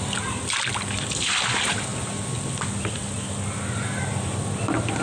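Activated probiotic bacteria solution splashing onto the surface of an aerated biofloc fish pond during a follow-up application: a short splash just under half a second in, then a longer one, over a steady low hum. A few light clicks follow later.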